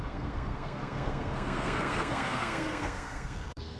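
Porsche Cayman GT4 flat-six running at speed on a track straight, passing by. The sound swells to its loudest about two seconds in, then falls in pitch as the car goes away, and it cuts off abruptly just before the end.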